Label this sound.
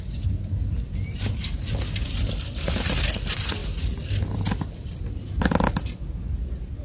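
leaves rustling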